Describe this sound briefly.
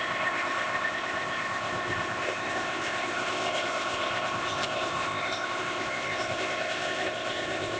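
Tractor engine running steadily under load while driving a Valentini Skorpion mulcher as its rotor shreds brush and saplings; a low drone with a steady high whine over it.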